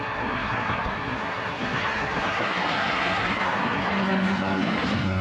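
Road traffic passing: tyre and engine noise swells to a peak midway and eases off, with a steady low engine hum coming in about halfway through.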